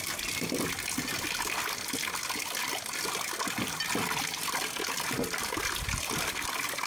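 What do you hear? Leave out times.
Water running from a tap into a metal wok as it is scrubbed and rinsed in a concrete basin, with scattered knocks and scrapes of the pan.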